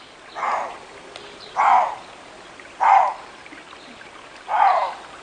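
Lynx calling: four short calls spaced about one to two seconds apart, each one falling in pitch.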